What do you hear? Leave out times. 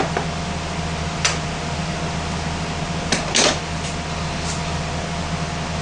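Wood clamps being worked loose from a steam-bent trim board: a few short clicks and clacks.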